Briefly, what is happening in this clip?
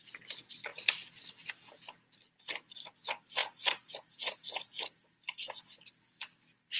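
Scissors snipping copy paper in a quick, irregular run of small crisp clicks.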